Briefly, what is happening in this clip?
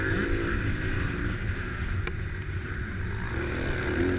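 Motocross dirt bike engines revving hard on a dirt track, the pitch climbing and dropping again and again as the riders open and close the throttle and shift gears.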